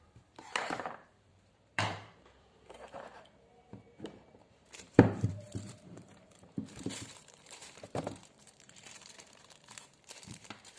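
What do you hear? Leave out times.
Clear plastic bag crinkling and rustling in irregular bursts as a new drill's cord and chuck key are unwrapped by hand, with a few sharp knocks from handling.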